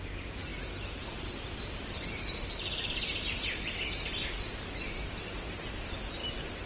Bredereiche, Fürstenberg/Havel, Deutschland - forest ambience
forest ambience near small lake Schulzensee
(Sony PCM D50, DPA4060)